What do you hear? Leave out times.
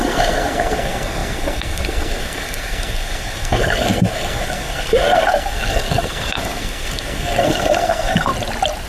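Underwater sound heard through a camera's waterproof housing: water gurgling and bubbling, with irregular clicks and short pitch glides scattered through it.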